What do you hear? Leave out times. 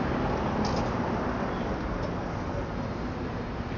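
City street traffic noise.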